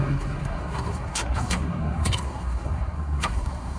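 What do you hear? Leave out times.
Low rumble of a vehicle, with scattered sharp clicks and rattles of plastic wiring connectors and zip ties being handled.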